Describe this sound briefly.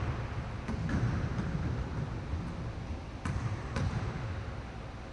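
A basketball being dribbled and bouncing on the court during a one-on-one game, a run of repeated low thuds with now and then a louder impact.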